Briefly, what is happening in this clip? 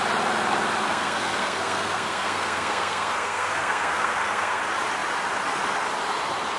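Steady street traffic noise: cars passing and a battery-powered streetcar rolling along its track.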